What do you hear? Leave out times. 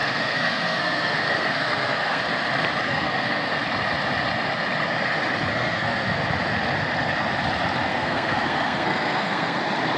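Mountain creek running over a small rocky cascade: a steady rush of water.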